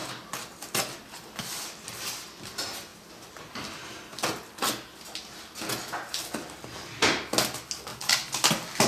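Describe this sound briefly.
Scissors cutting through packing tape on a cardboard shipping box, with irregular scrapes, snips and knocks as the box is held and handled.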